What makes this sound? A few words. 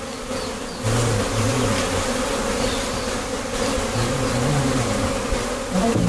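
bees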